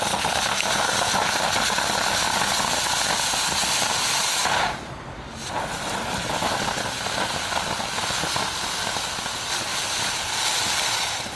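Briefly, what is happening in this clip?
Ground fountain firework spraying sparks with a loud, steady hiss and dense crackle.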